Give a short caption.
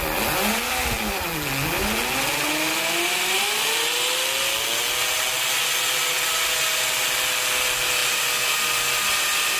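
Corded electric hammer drill with a masonry bit boring into a masonry wall: a short burst.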